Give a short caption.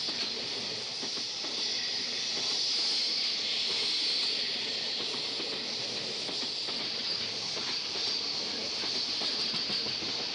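Container wagons of a freight train passing close at speed: a steady rumble of wheels on rails with a strong high hiss and clicking over rail joints.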